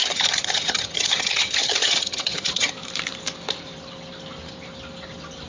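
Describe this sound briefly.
Foil trading-card pack wrapper crinkling and tearing as it is ripped open by hand.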